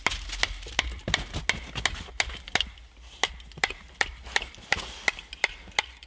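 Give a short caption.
Large knife chopping into an upright wooden pole resting on a stump block.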